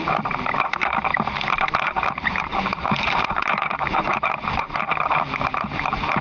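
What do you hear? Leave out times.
Jet ski running at speed over choppy water: the engine's drone mixed with a constant rush of water and spray against the hull.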